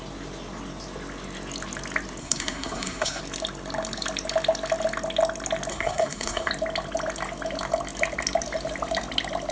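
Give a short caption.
Water drops from a rain-curtain installation pattering steadily.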